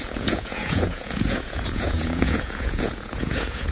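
Footsteps crunching on packed snow, with a brief low growl about two seconds in.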